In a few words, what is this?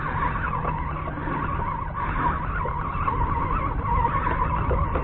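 fishing reel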